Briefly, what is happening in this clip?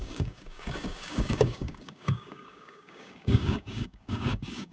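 A fingertip scraping and rubbing through frost on the inside of a car window, in a run of rough, irregular strokes.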